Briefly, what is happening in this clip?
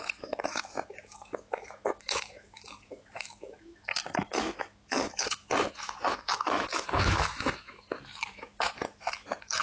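Close-miked eating sounds: a person chewing a mouthful of rice and side dishes, with wet smacking and crunching. The sound is a dense, irregular run of short clicks and crackles.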